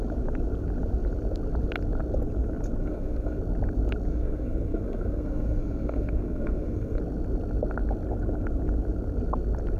Birštonas, Lithuania, the dam underwater
Underwater microphone near small dam